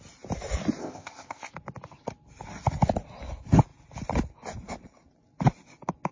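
Close-up rustling, scraping and bumping of cardboard as a cat pushes its face into a round hole in it. The sounds come in irregular bursts and are loudest in the middle.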